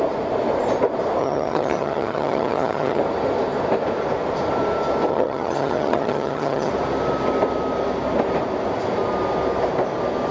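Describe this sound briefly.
Chikuho Electric Railway tram running along the line, heard from inside the car.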